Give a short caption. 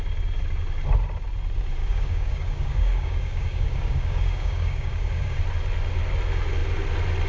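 Outboard motor of a rigid inflatable rescue boat running steadily at low speed, a constant low drone over a hiss of wind and water.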